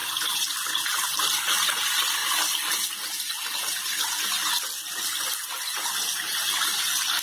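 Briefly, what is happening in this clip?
Tap water running steadily into a basin, splashing on the bottom and swirling down the drain.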